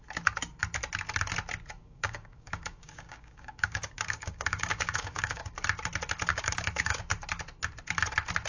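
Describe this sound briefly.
Typing on a 1986 Apple Desktop Bus Keyboard (658-4081).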